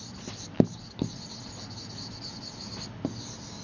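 Chalk writing on a green chalkboard: a few sharp taps as strokes begin, then a higher scratching near the end as the words are circled.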